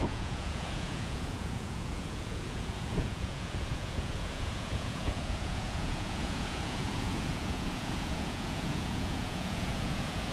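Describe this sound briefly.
A powerful waterfall pouring into its plunge pool.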